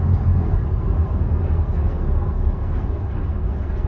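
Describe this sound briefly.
Interior of a Siemens U2 light rail car.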